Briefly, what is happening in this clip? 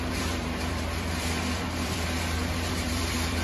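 Chicken and vegetable strips sizzling in a frying pan as they are stirred with a wooden spatula, a steady hiss over a low hum.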